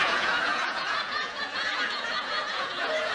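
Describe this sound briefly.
Canned crowd laughter, many people laughing and snickering together, starting suddenly and slowly fading.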